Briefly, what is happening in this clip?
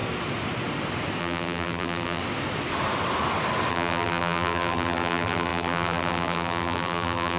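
Steady rushing noise of the running machinery of a French-fries production line.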